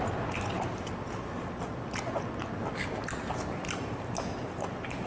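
A person chewing boiled octopus close to a clip-on microphone: irregular mouth clicks and smacks as the food is chewed.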